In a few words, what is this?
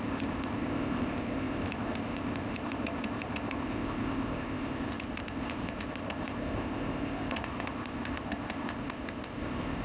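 scope turret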